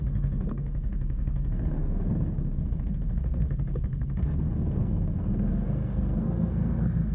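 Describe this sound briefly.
Can-Am Renegade X-MR 1000R ATV's V-twin engine running hard as the quad drives through deep water, with splashing.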